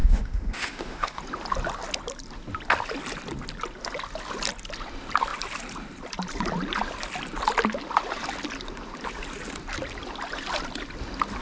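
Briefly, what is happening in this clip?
Kayak paddle dipping and pulling through the water, with irregular splashes and drips and water sloshing against the hull.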